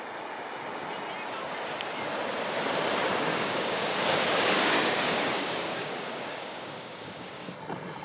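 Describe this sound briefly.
Ocean surf breaking on the shore.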